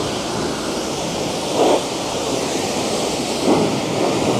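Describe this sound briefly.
High-pressure washer jet spraying water onto a mini excavator: a steady, loud hiss of spray that shifts in tone as the jet moves over the bodywork, tracks and cab. A few short louder spurts stand out along the way.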